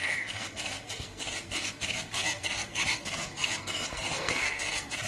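Homemade Arduino automatic fish feeder running its feeding cycle: a faint, quick, even scraping rattle, about four or five strokes a second.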